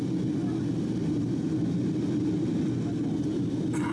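Steady cabin noise inside a Boeing 737-800 in flight on approach: an even, low roar of the engines and the airflow, heard from a window seat over the wing. A brief, faint, higher sound comes near the end.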